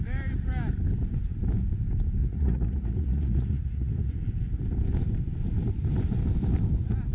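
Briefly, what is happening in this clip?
Strong wind buffeting the camera microphone in a loud, steady rumble. People's voices call out briefly a few times over it.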